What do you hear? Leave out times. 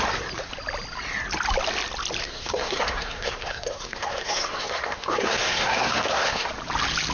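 Splashing and sloshing of people wading through shallow river water.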